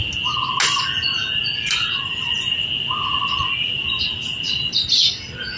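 Bonsai pruning shears snipping small branches: two sharp snips about a second apart, then a brief scratchy rustle near the end. Under them, a faint steady high whine and a few faint short chirps.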